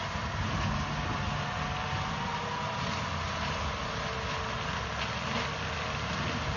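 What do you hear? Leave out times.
Tractor engine running under load, driving a PTO-powered forestry mulcher through scrub: a steady machine drone with a high whine, broken by a few sharper knocks.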